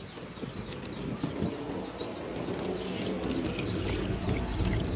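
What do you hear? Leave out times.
Fresh coconut water poured from an opened green coconut in a steady stream, splashing onto a whole duck in an aluminium pot.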